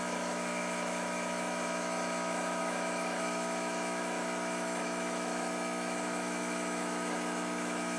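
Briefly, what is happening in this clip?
Capresso EC Pro espresso machine's pump running steadily while it pulls an espresso shot, an even buzzing hum that does not change.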